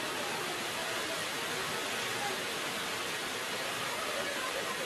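Heavy rain falling steadily, an even unbroken hiss.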